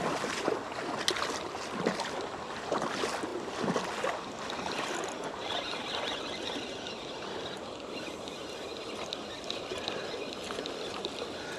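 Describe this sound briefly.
Shallow stream water trickling, with irregular small splashes and sloshes.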